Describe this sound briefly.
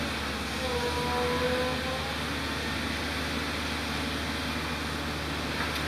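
Diesel engines of a Volvo EC210 excavator and a small crawler dozer working together: a steady low drone whose pitch shifts as they take load, with a few sharp metallic clanks.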